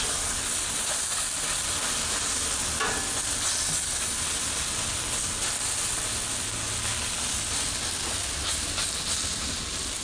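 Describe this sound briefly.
Chunks of seasoned alligator meat sizzling on an oiled steel flat-top griddle. The sizzle starts suddenly as the meat lands and eases slowly.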